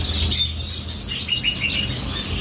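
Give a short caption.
Many caged finches chirping together: a dense, continuous chatter of short high notes from a crowd of small birds.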